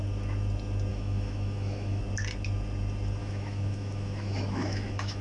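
A few faint, brief squelches and soft clicks from a hand mixing thick dosa batter in a plastic bowl, over a steady low hum.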